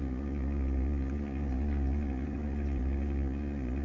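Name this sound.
aquarium equipment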